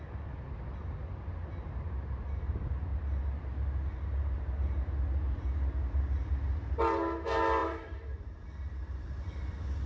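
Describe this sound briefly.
Amtrak GE Genesis P42DC diesel locomotive rumbling louder as it approaches.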